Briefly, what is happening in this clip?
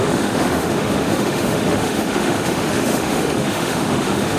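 Pakistan Railways express passenger train running at high speed, heard from aboard: steady, loud running noise of the wheels on the rails and the coach in motion.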